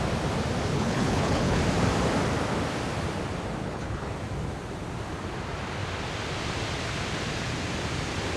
Sound of the waves
Zoom H6 +Rode NT4